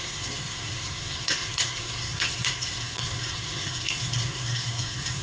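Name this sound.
boiling pot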